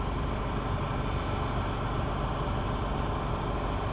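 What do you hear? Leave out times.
Claas Lexion 780 TerraTrac combine harvester running steadily under load while harvesting: an even, unchanging engine and threshing-machinery drone with a steady whine on top.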